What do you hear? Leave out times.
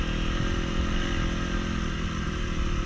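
A motor vehicle's engine running steadily under load while climbing a mountain track.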